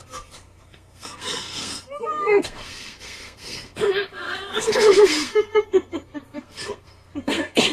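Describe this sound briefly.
Stifled laughter from people with mouths stuffed full of marshmallows: breathy snorts and gasps through the nose.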